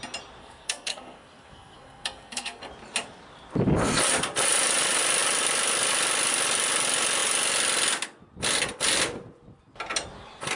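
Impact wrench on a 1-inch drive socket running a 3/4-inch bolt to draw a new bushing into a truck leaf spring eye. First a few light clicks as the tools are fitted, then one loud run of about four seconds, then several short bursts near the end.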